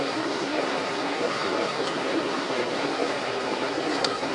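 Steady rush of water from a test spray playing on a window during a water leak test, with a couple of faint ticks about four seconds in.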